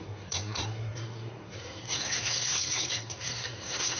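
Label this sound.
whisk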